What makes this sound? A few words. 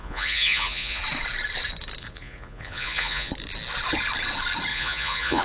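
fishing reel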